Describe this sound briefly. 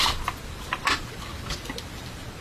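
A brass punch being struck against a small metal gun frame to drive out a broken screw.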